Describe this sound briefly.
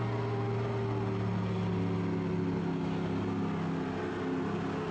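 Lifted Ford pickup's engine running hard under full load as it drags a weight-transfer pulling sled. The pitch wavers and sags as the sled bogs it down.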